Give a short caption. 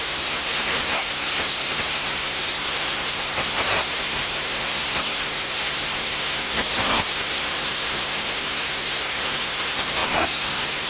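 Loud, steady static hiss like white noise, even and strongest in the highs.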